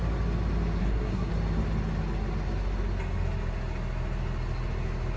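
Tipper truck's diesel engine running steadily with a low hum while its hydraulic hoist tips the tray and dumps a load of soil.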